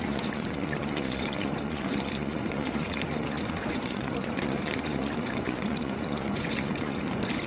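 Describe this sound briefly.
GE dishwasher running mid-cycle: water spraying and splashing steadily inside the tub, with a faint steady hum underneath.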